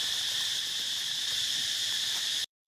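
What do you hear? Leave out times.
Steady, high-pitched chorus of insects droning without a break, with faint scattered ticks underneath.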